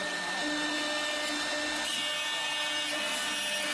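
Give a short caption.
1325 CNC router's spindle milling clear acrylic sheet: a steady whine of held tones over a dense hiss from the cutter chewing through the plastic, the pitch shifting a few times as the cut goes on.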